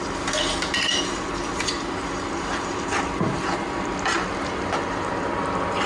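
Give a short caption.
A metal spoon clinking and scraping against a steel pan in irregular strokes, stirring ground masala paste into the curry.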